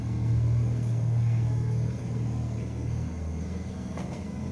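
A low, steady rumble that drops in level about three seconds in.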